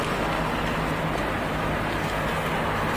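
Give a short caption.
Steady mechanical hum around an electric truck at a fast charger, with a few sharp clicks and knocks as the heavy charging cable and connector are handled.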